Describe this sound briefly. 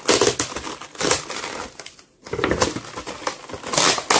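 Cardboard toy box and clear plastic blister tray crinkling and tearing as they are pried open by hand, in irregular stretches with a few sharper crackles.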